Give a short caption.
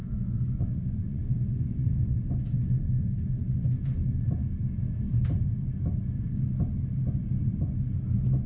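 Steady low rumble of a VR commuter electric train running, heard from inside the carriage.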